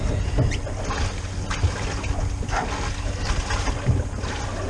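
Steady rumble of wind and water around a small fishing boat at sea, with a faint steady hum under it and scattered light knocks and clicks while a heavy fish is pumped up on rod and reel.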